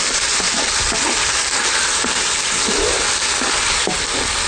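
Chicken keema with tomatoes and green chillies sizzling as it is fried in a metal pot, with a steady hiss. A wooden spatula stirring it gives a few sharp clicks and scrapes against the metal. The keema is being fried further so that the tomatoes and chillies soften.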